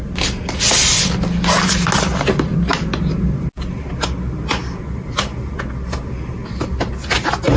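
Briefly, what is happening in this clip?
Cardboard and paper packaging being handled: rustling and sliding of the boxes and paper wrap.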